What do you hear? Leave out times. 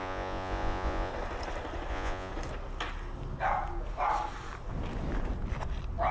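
Honda CG Fan 160's single-cylinder engine running at low speed.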